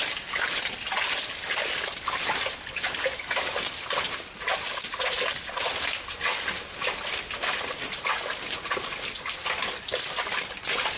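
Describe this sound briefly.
Farm animals in a pen eating feed tipped out of a basin.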